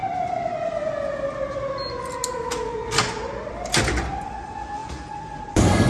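A long wailing tone slides slowly down in pitch for about three and a half seconds, then rises again and holds. Around the middle, a few clunks and clicks come as a glass door is pushed open. Near the end a louder, steady rushing noise suddenly takes over.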